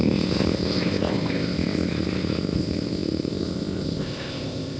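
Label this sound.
vehicle engine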